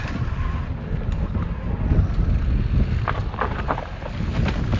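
Mountain bike rolling down a dirt singletrack: a steady low rumble of wind on the microphone and tyres on the trail, with a few sharp rattles and clicks from the bike in the second half.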